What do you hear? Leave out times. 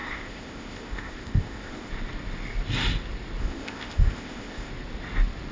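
River water sloshing and lapping around a wading angler, with low rumbling buffets on the microphone.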